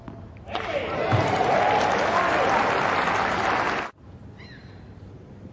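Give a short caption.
Tennis rally on a hard court.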